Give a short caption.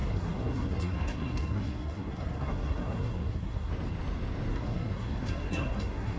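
Autorack freight cars rolling slowly past close by: a steady rumble of steel wheels on the rails, with scattered clicks and short high-pitched squeals.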